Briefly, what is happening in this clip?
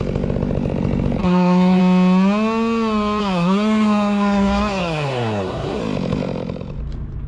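Gas chainsaw cutting up felled oak limbs, revving and bogging as it cuts.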